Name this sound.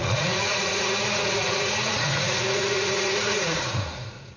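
blender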